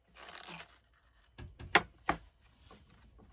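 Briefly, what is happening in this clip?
Kitchen knife chopping vegetables on a wooden cutting board: zucchini, cauliflower and bell pepper.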